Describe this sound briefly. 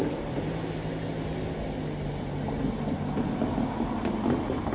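KiHa 48 diesel railcar running slowly, its diesel engine giving a steady low rumble, with its wheels knocking over rail joints and points.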